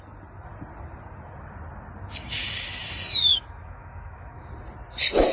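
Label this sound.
owl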